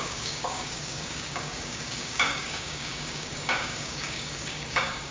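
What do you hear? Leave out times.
Wooden spatula scraping and tapping sauteed squash out of a small frying pan onto a plate, a series of short scrapes spread through, over a steady sizzle from the hot pan.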